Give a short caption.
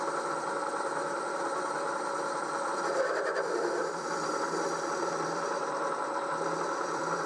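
Bridgeport milling machine running.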